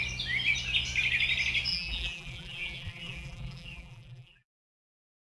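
Songbirds chirping and singing, including a quick run of repeated notes, over a steady low hum. The sound fades out and stops near the end.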